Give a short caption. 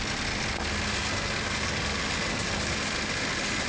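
Oil sizzling quietly on a hot griddle over a steady low hum.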